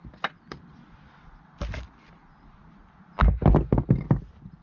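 Wooden toy axe striking a small wooden toy log on a chopping block: a few light wooden clicks as the log is set in place, then a quick cluster of loud wooden knocks about three and a half seconds in as the log halves are knocked apart and fall.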